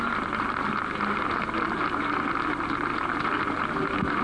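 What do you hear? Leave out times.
Steady crackling hiss of rain falling.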